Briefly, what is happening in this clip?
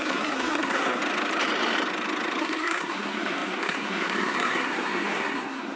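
Engine sounds laid over toy vehicle footage. First comes a rough, hissy engine noise with no deep bass.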